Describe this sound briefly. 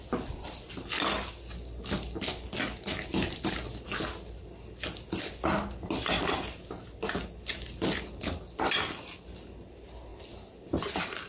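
A spoon knocking and scraping against a glass mixing bowl in quick, irregular strokes as a thick plantain batter is stirred.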